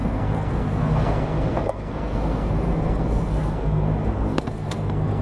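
Steady low engine hum under a continuous wash of traffic noise, with a few light clicks about one and a half seconds in and again near the end.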